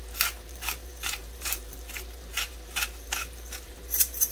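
A hand-twisted pepper grinder cracking black peppercorns, with a short rasping click about twice a second that quickens into a flurry of clicks near the end.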